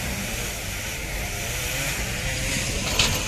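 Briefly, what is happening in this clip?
Heavy diesel engine running steadily with a low rumble.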